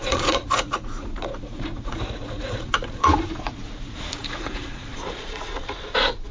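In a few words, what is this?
wrapping machine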